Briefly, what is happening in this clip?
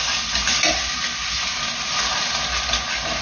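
Egg and mushrooms sizzling in a frying pan while a utensil stirs and scrapes through them.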